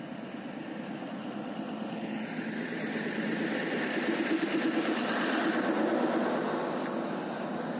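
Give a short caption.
Train approaching.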